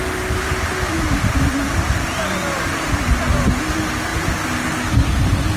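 Steady outdoor hiss with an uneven low rumble. Faint steady tones step in pitch in the background.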